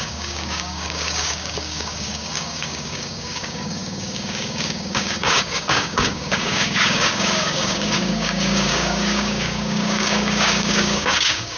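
Woven plastic sack rustling and crinkling as its gathered neck is twisted and tied shut, with a few sharp snaps about five to six seconds in, over a steady low hum.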